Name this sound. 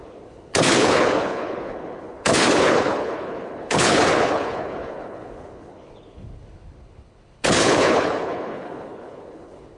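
rifle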